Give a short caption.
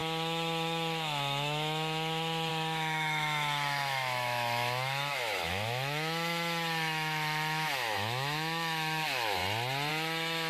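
STIHL two-stroke chainsaw at high revs, rip-cutting lengthwise through a thick wooden plank.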